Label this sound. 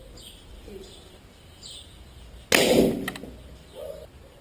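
air rifle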